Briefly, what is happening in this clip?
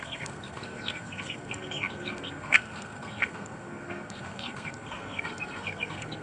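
A flock of chickens calling as they feed, a dense run of quick, high, falling chirps.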